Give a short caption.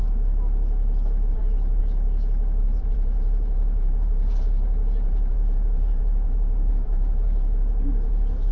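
Single-deck bus's diesel engine idling steadily while stationary at a red light, heard from inside the passenger cabin as a constant low hum.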